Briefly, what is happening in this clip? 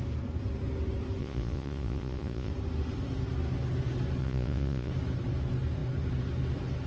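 Combine harvester running steadily under load while harvesting corn, heard from inside the cab: an even, low drone of engine and threshing machinery.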